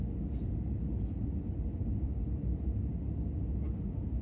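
Steady low rumble and hum inside a parked airliner's cabin, with two faint clicks about half a second and about four seconds in.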